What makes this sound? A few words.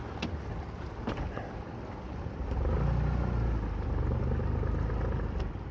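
boat engine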